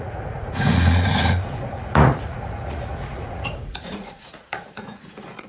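Turning tool scraping against a dry-wood cup spinning on a Japanese-style lathe, a cut lasting under a second about half a second in. Just after, a single sharp knock as the tool is set down, the loudest sound, followed by quieter scattered clicks.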